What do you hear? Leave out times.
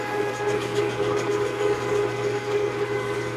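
Metal lathe running, a steady machine hum with several steady tones while it turns a cue ferrule in the chuck.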